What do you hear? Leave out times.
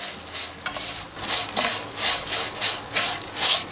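A spatula stirring and scraping crisp fried onions, curry leaves and Maldive fish flakes around a nonstick pan of hot oil: a dry, crispy rasping sizzle.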